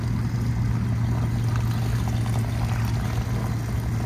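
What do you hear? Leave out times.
Horse drinking from a water tub.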